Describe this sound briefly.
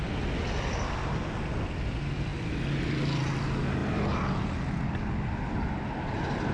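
Wind rushing over the camera microphone of a road bike in motion, mixed with road traffic noise from passing cars and motorcycles.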